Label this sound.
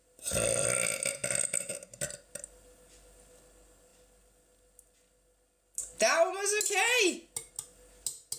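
burp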